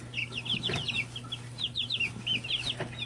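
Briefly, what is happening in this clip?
Three-week-old chicks peeping, constant runs of short, high, falling peeps, with scattered soft clicks and a steady low hum underneath.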